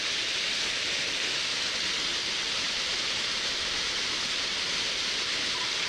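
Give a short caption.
Small waterfall falling in two streams onto rock and into a plunge pool: a steady, even rush of water.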